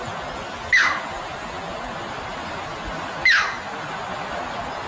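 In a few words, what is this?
heron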